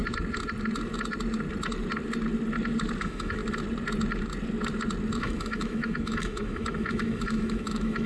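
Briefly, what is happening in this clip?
A bicycle being ridden, heard from the bike itself.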